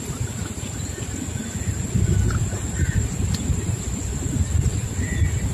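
Crows cawing a few short times, over a low rumble of wind on the microphone and a steady high-pitched whine.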